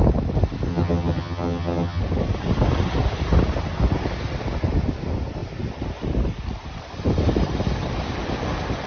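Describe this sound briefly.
Wind buffeting the phone's microphone in uneven gusts over small waves washing onto a sandy shore.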